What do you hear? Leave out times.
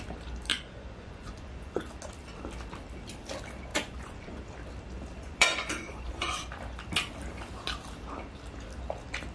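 Metal forks and spoons clinking and scraping against the dish as instant noodles are twirled and scooped, in many short sharp clicks, with a few longer bursts of noodle slurping.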